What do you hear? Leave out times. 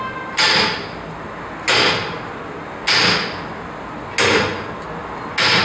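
Tower clock movement ticking.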